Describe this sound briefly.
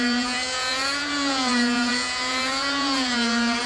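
Small handheld electric power tool running under load against the wooden door jamb, its motor whine wavering up and down in pitch as the load changes.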